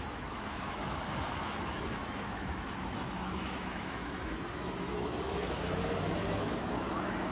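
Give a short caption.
ZiU-682G trolleybus pulling away from a stop.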